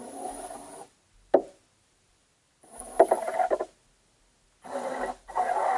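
Muffled underwater rumble and sloshing heard through an action camera's waterproof housing. It comes in short bursts broken by dead-silent gaps, with one sharp click about one and a half seconds in.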